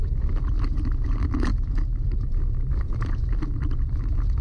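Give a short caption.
Chevy Colorado ZR2 pickup driving a gravel dirt track, heard from inside the cab: a loud, steady low rumble of road and drivetrain noise, with scattered sharp ticks and knocks of stones and cab rattles.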